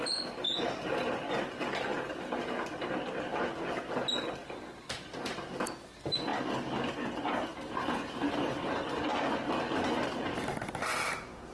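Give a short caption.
Yarn ball winder turning, its gears whirring and clicking steadily as it pulls yarn off a wooden umbrella swift, with short high squeaks now and then.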